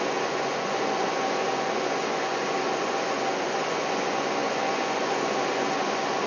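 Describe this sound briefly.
Light aircraft's piston engine and propeller running at a steady setting, heard from inside the cabin as an even drone with a few steady tones over it.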